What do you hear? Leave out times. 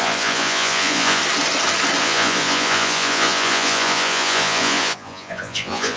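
Bathtub spout running cold water full into the tub, a steady rush, as the newly repaired water line is flushed of debris.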